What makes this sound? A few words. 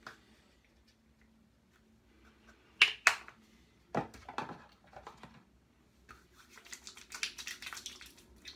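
hands rubbing lotion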